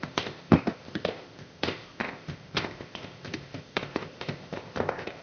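Fireworks going off in a steady, irregular string of sharp bangs and crackling pops, about two a second.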